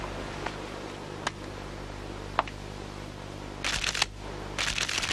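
A deck of playing cards shuffled by hand: two quick riffles, each a brief rapid run of flicking cards, after a few faint single clicks.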